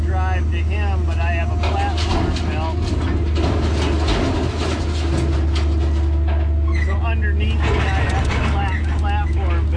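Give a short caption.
An old Kobelco excavator heard from inside the cab: its diesel engine drones steadily under load while a hydraulic whine comes and goes as the boom and bucket move. The bucket clanks and scrapes in broken concrete rubble.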